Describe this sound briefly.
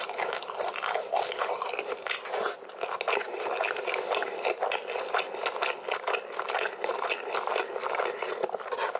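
Close-miked eating sounds of spicy Korean ramen noodles: a steady run of wet chewing clicks.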